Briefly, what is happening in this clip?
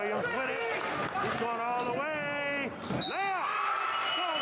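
Basketball being dribbled and bounced on a gym's hardwood floor during a game, amid players' and spectators' shouting voices.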